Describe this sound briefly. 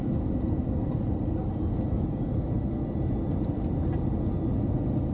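Steady jet airliner cabin noise: a low rumble of engines and rushing air, with a faint steady high whine.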